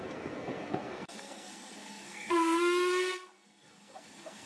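Steam train running on the rails, heard from inside a carriage, then a cut. Then the steam whistle of Ivatt Class 2MT locomotive 46447 gives one short, steady blast about two and a half seconds in.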